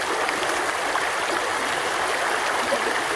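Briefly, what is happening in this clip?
Shallow creek water running steadily over its stony bed.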